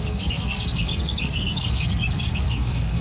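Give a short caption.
Crickets trilling steadily in the night, mixed with many short peeps from a group of young chicks, over a low rumble.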